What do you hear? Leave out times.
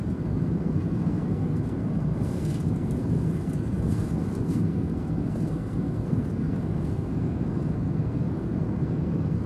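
Steady low cabin rush of a Boeing 737-700 airliner on approach with flaps down, CFM56 turbofan engines and airflow heard from a window seat over the wing.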